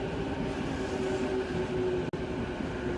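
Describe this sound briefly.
JR East E233 series Chuo Line electric train pulling along the platform, its traction motors whining in several tones that fall slowly in pitch as it brakes, over the rumble of the wheels on the rails.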